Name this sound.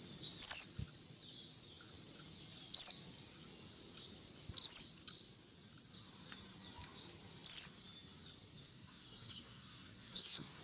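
white-eye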